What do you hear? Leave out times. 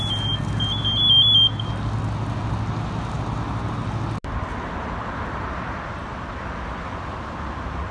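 Fire engine's diesel engine running steadily while a fire hose sprays water onto a burning box truck, with wind on the microphone.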